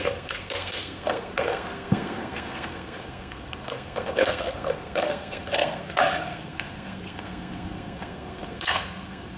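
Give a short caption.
Scattered small clicks and taps of a screwdriver working the headlight rim and screws of a Honda CB750 as the headlight is taken out.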